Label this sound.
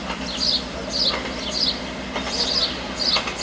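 freight train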